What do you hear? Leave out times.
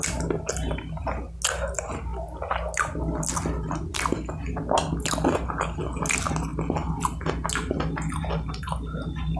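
Close-miked chewing and biting with wet mouth clicks and some crunching, as rice and curry are eaten by hand.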